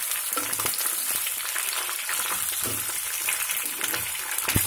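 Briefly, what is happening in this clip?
Chunks of green capsicum sizzling in hot oil in a nonstick kadai, with the scrape and clatter of a spatula stirring them and a few sharper knocks against the pan.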